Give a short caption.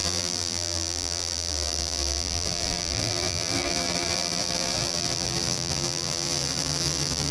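Motorcycle engine heard from on board while riding, its revs rising and falling repeatedly as it accelerates and eases off, over a steady high hiss.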